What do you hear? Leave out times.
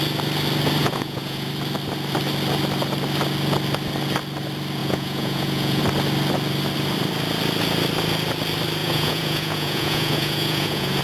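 MasterCraft tow boat's inboard engine running steadily under way, with the rush of wake water and wind.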